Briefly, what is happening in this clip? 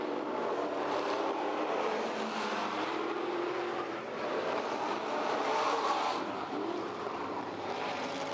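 Dirt-track street stock race cars running hard around the oval, several engines overlapping, their pitch rising and falling as the cars pass through the turns.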